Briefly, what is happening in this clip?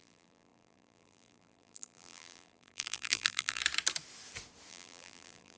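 Clicks of a computer keyboard being typed on: a few single key taps.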